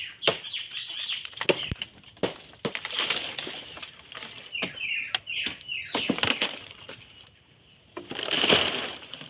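Dry tokou palm fronds and leaf stalks rustling, scraping and knocking as a man climbs the palm's trunk, with a louder, longer rustle about eight seconds in.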